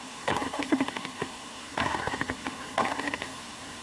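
A small plastic dropper bottle of liquid glycerin handled and squeezed over the open mouths of sensory bottles: three short bursts of rapid clicking, the first about half a second in and the others about a second apart.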